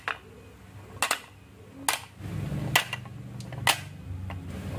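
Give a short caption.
Marbles clattering along a HABA marble run track.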